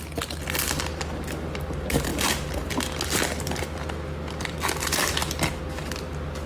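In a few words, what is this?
card pack wrapper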